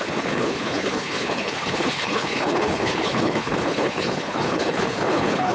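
Regional passenger train running on the rails, its wheels clattering unevenly over rail joints and switches, heard from an open window of the moving carriage. There is a louder burst of clatter about three seconds in.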